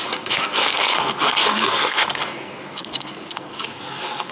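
A cardboard box being opened and handled: scraping and rustling of the flaps, with several sharp clicks and knocks.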